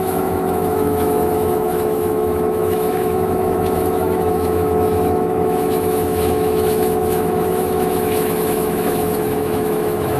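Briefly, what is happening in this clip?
Energreen ILF S1500 self-propelled boom mower running steadily with a strong whine from its engine and hydraulics, while its boom-mounted flail head cuts dry reeds and brush.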